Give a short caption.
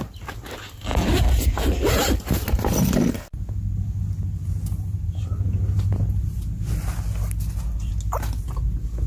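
Steady low hum of a car's engine idling, heard from inside the cabin, with scattered small clicks and clothing rustles.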